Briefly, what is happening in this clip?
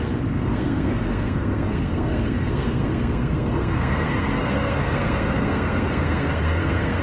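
Honda CRF450 dirt bike's single-cylinder four-stroke engine.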